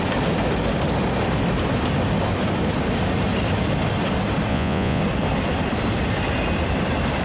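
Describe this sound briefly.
A railroad train rolling past, a steady loud rumble and rattle of its wheels on the rails.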